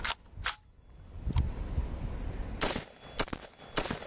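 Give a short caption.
AR-15 rifle handled with a few sharp clacks.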